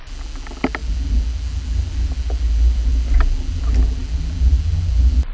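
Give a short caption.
Underwater ambience picked up by an action camera: a steady low rumble of water with scattered faint clicks.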